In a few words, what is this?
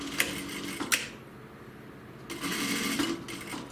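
sewing machine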